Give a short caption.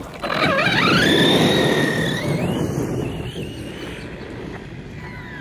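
Rival MT8 RC monster truck running on 6S: its electric motor and drivetrain whine up in a short burst.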